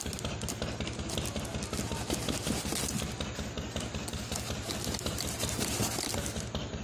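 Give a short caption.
Small knife slitting the packing tape along the seam of a cardboard box, with irregular clicks and scrapes of the blade on tape and cardboard.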